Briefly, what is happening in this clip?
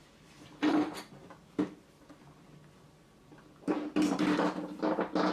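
Hard objects clattering and knocking as things are moved about while someone rummages for something.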